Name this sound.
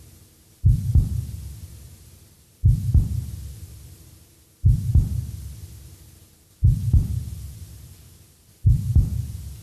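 thump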